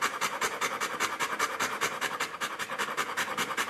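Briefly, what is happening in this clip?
Boxer dog panting hard, fast and even, worn out after a walk.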